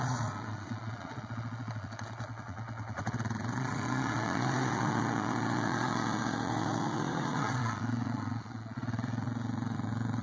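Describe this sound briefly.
ATV engine running under way, its pitch rising and falling again and again as the throttle is opened and eased off.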